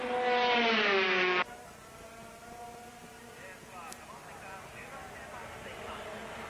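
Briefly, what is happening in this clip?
Two-stroke 125cc GP racing motorcycles (Honda RS125 and Yamaha TZ125) at full throttle, passing in a group: a high, buzzing engine note that rises in pitch as they approach and falls as they go by, in several swells.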